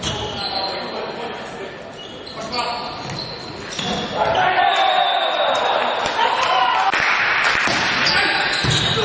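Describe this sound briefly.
Volleyball match sounds in a sports hall: the ball is struck hard several times on serves, spikes and blocks, each a sharp slap.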